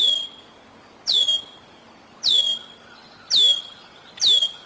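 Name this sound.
bald eagle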